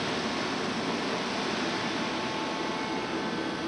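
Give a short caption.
Worm screen centrifuge running at speed on its test run, driven by an electric motor through V-belts.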